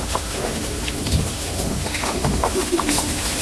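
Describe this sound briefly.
Water spilling and splashing off a turning water wheel: a steady trickling and pouring with many small, quick splashes.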